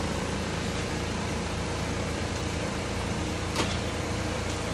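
A steady low hum and hiss of indoor background noise, like a fan or air handler running, with a single short click a little under four seconds in.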